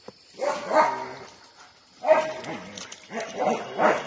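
German Shepherds barking in three bouts, each fading out before the next.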